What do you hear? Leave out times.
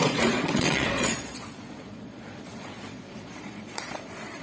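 Light rustling and clinking of craft supplies being handled as a roll of tape is taken out.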